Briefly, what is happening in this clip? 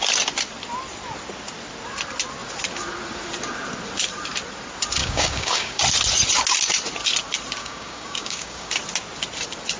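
Tarp groundsheet being handled and spread out.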